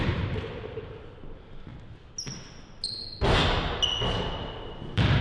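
A basketball bouncing on a hardwood gym floor, with a hard bounce just after the start and another near the end. In between come several high sneaker squeaks, one of them long, and a loud rush of noise about midway. Everything echoes in the large hall.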